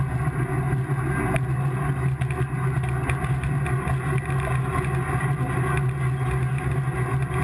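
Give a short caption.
A tractor-drawn anhydrous ammonia toolbar at work in the field: the tractor's diesel engine drones steadily under constant clicking and rattling from the implement and its row units running through the soil.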